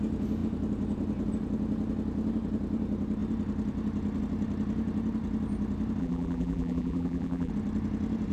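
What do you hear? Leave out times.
Wind and road rumble on the microphone while riding in city traffic, with a steady hum underneath.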